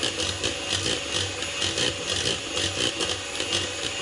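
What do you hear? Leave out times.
Electric hand mixer running steadily, its twin wire beaters whipping eggs and sugar in a plastic bowl: a constant motor whine with a fast rattle of clicks.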